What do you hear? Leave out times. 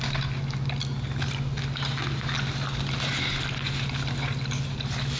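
Chewing and mouth clicks of people eating a burger and fried food, many small wet clicks in an uneven rhythm, over a steady low hum.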